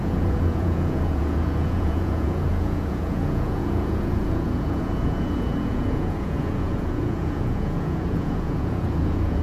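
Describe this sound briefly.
Police AgustaWestland helicopter running on the ground, its turbine engines and rotor making a steady loud noise with a deep hum.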